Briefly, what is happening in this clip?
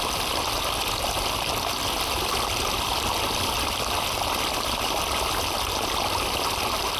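A small brook pouring over a low step through dead grass, its water splashing and babbling steadily, heard close up.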